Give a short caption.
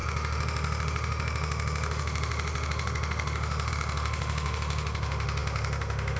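IMT 549 DV tractor's diesel engine running steadily while it drives a rear-mounted atomizer mist-blower sprayer, whose fan adds a rushing hiss over the engine note.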